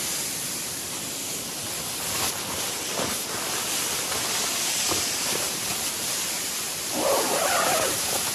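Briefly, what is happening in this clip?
Firewood being split into kindling: a run of sharp wooden knocks from hatchet strikes.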